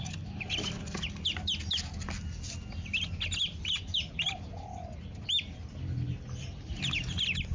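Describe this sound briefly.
Newly hatched ducklings peeping in quick clusters of short, high peeps.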